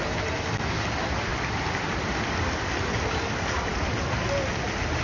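Steady rush of water pouring down a water-ride chute and churning in the splash pool below.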